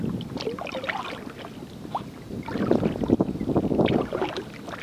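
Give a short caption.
Double-bladed kayak paddle stroking on alternating sides, its blades dipping and splashing in calm water.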